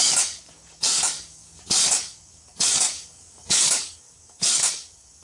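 MPS C2 drive-gas-powered booster pump cycling, each stroke venting a sharp puff of hiss that fades quickly, about one a second, seven in all. It is working against high fill pressure near 210 bar, its stroke rate slowing as the pressure ratio rises and the drive gas runs down.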